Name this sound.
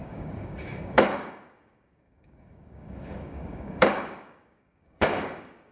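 pistol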